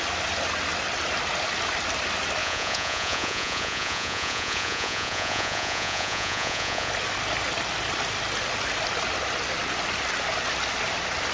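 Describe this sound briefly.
Water rushing and gurgling steadily as it swirls down into a whirlpool vortex.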